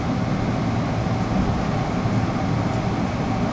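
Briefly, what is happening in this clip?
Steady cabin noise inside a Boeing 777-300ER taxiing on the ground: a low rumble and airy hiss from the engines at taxi power, the cabin air and the wheels rolling, with a faint steady hum.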